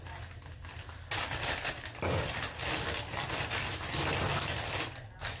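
Rustling and handling noises as skincare products are picked up and moved about, with one sharp knock a little over two seconds in.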